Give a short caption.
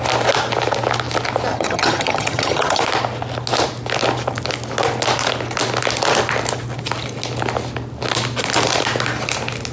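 Glossy plastic clothing pouch crinkling and rustling as hands tear it open and pull the boxer briefs out.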